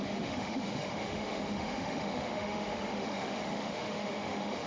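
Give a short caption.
Freight train of empty coal hopper wagons running past close by: a steady loud rumble and rattle of wheels on the track.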